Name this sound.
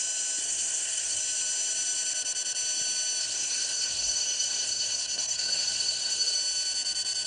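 laser welder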